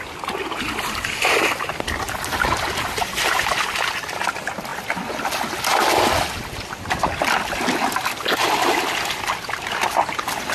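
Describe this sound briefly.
Hands splashing and squelching in shallow muddy water while feeling for fish in the mud.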